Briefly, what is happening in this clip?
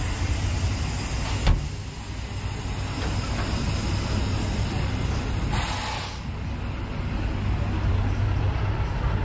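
Engine of a small tracked machine running at raised speed.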